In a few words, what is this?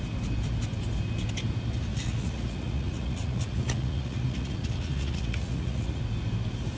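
paintbrush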